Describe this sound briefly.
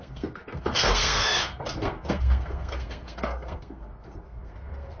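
Metal knocks and clinks of parts and hand tools being worked loose from a car's front end.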